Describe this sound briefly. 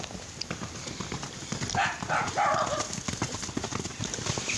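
Cows moving about at close range: irregular soft hoof steps and knocks on the ground.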